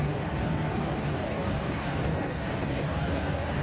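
Loud, steady rumble of engine and road noise heard inside a moving car's cabin.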